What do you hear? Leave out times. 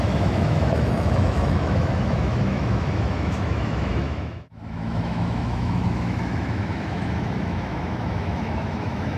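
Bus engine running amid road traffic noise.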